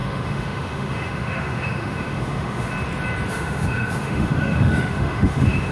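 A train approaching, its low rumble growing louder toward the end. A faint horn chord of several notes sounds on and off from about half a second in.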